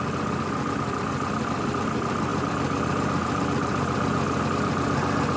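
Warm Lada four-cylinder petrol engine idling steadily and a little unevenly, the car's engine running with heavy piston-ring blow-by.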